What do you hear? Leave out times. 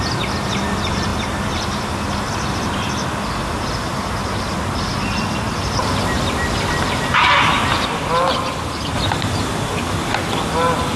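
Great blue herons calling at a nesting colony.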